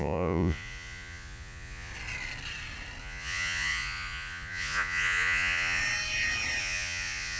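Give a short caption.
FlyZone PlayMate micro electric RC airplane's motor and propeller whining in flight, swelling and fading and shifting in pitch as the plane passes back and forth.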